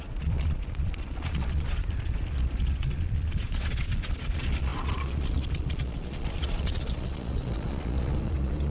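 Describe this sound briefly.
Mountain bike clattering over rough trail, with many sharp rattles and knocks from the frame and chain, under a heavy wind rumble on the microphone.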